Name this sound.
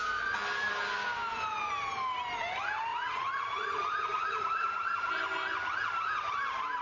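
siren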